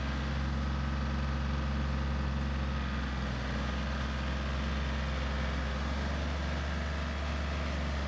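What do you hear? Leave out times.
Yanmar EF393T four-wheel tractor's diesel engine running steadily under load as it drives a rear rotary tiller through wet rice-paddy mud.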